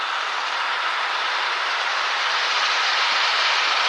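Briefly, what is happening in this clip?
LNER Thompson B1 steam locomotive 61306 'Mayflower' and its train approaching, a steady rushing noise that grows louder throughout.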